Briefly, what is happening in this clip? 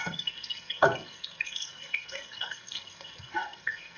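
Shrimp frying in oil in a non-stick wok, crackling and popping, while a spatula stirs them with several short scraping knocks against the pan.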